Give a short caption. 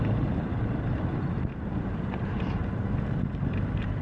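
1929 Buick Master Six's six-cylinder engine running as the sedan drives away, fading slowly as it goes.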